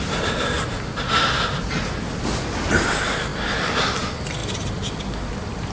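A man breathing heavily, a run of slow, audible breaths about a second apart, then fading off; he is unwell after cutting down his drinking.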